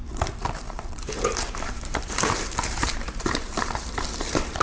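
Plastic shrink wrap crinkling and tearing as it is pulled off a bundle of cardboard toothpaste boxes. Scattered crackles run throughout, with sharper ones about two seconds in and near the end.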